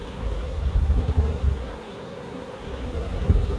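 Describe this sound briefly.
Honeybees humming steadily around an open hive as a brood frame crowded with bees is lifted out.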